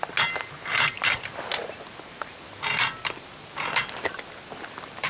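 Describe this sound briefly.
Steel paddles of a dueling-tree target being flipped back over by hand, each one clanking against the tree's metal post as it swings across: a series of sharp, irregular metal clanks with a short ring.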